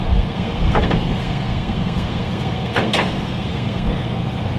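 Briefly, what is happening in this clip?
Truck grille being handled and fitted into the front of the truck: scattered clicks, knocks and light rattles as it is set against the core support, over a steady background hum.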